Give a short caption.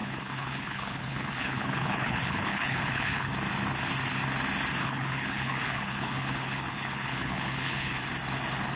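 Agusta A109K2 helicopter running on the ground ahead of takeoff: its twin turboshaft engines give a steady high whine over the low drone of the rotor.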